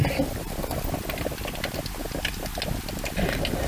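Underwater sound picked up by a camera in a waterproof housing: a steady low rushing noise of the water with scattered small clicks and crackles, and one sharper click just before the end.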